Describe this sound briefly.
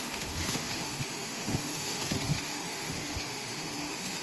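Vacuum cleaner running steadily through a bare hose wand on shag carpet, with a steady whine, as glitter, beads, rubber bands and coins crackle and click up the wand in frequent short ticks.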